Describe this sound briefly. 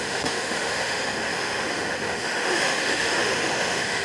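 Oxy-fuel cutting torch cutting a saddle into galvanized steel pipe.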